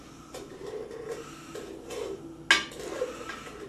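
Wooden spoon stirring butter and sugar in a cooking pot: repeated scraping strokes against the pot, with one sharp knock of the spoon against it a little past halfway.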